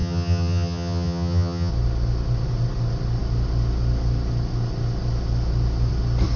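A steady low machine hum that throbs regularly a few times a second, over a faint high hiss, with a single click near the end.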